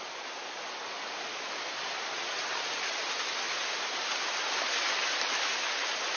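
Wind blowing through grass, a steady hiss that swells to a peak about halfway through and eases off again.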